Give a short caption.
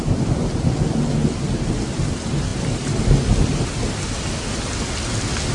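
Low rumbling and a steady rushing hiss, like thunder and heavy rain.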